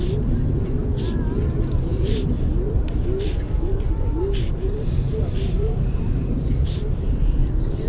Unnamed Road, Louth, UK - grey seals soundscape ...
grey seals soundscape ... mainly females and pups ... parabolic ... all sorts of background noise ...
East Midlands, England, United Kingdom, 3 December 2019